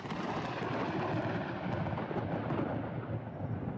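Loud, continuous rolling thunder from a storm.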